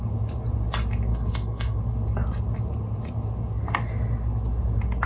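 Sharp clicks and taps of makeup containers being handled, four louder ones among several softer, over a steady low hum.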